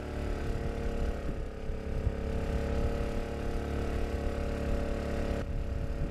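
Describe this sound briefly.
A steady engine or motor hum with a low rumble underneath.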